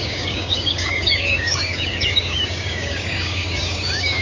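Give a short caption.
Countryside nature ambience: a dense chorus of many birds chirping and trilling without pause.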